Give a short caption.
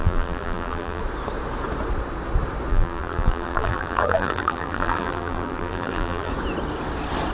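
River water flowing and lapping right by the microphone, a steady rushing wash.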